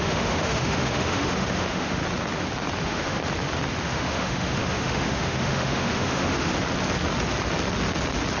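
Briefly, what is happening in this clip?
Heavy typhoon rain falling steadily, a dense, even hiss of rain striking the ground and surfaces.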